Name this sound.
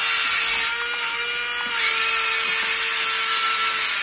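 RC car fan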